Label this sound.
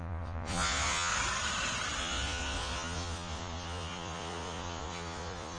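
water spray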